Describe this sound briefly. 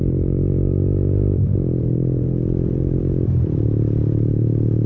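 Yamaha MT-15's 155 cc single-cylinder engine through an aftermarket Akrapovic exhaust, heard from the rider's seat with wind rushing on the microphone.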